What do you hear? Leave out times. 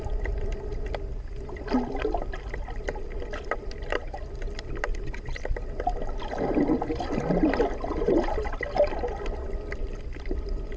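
Underwater ambience: a steady low water rumble with scattered sharp clicks and a few gurgling swirls.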